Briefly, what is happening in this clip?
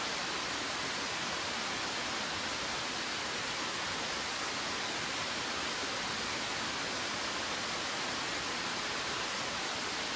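Twin Falls waterfall: a steady rush of falling water cascading over rock, constant and unbroken.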